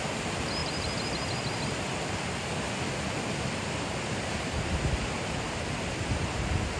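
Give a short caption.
Steady rush of a shallow rocky river running over stones.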